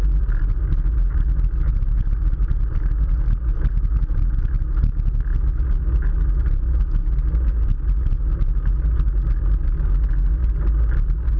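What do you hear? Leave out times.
Steady, loud rumble of wind buffeting the microphone of a camera riding along on a moving bicycle.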